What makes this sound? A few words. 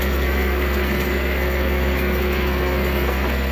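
tractor engine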